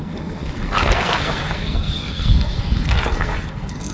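Water lapping against a rocky shore, an irregular rushing noise with wind rumbling on the microphone.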